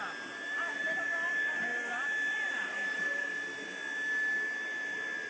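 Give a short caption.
Build-A-Bear stuffing machine's blower running, a steady rush of air with a constant high whine, as fluff is blown through the nozzle to stuff a plush bunny.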